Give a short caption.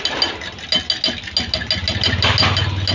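A metal spoon beating eggs in a ceramic bowl: rapid clicking and scraping against the bowl.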